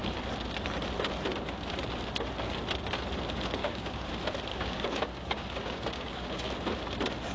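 Steady rain falling, with many close drops pattering on a hard surface over a continuous low rumble; it cuts in abruptly just after the start.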